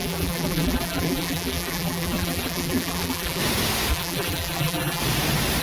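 Heavy rain pouring onto a paved street, a steady hiss with a low, uneven rumble beneath it.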